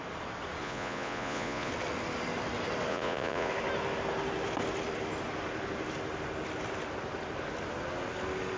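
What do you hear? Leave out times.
Steady road-traffic noise in the open air.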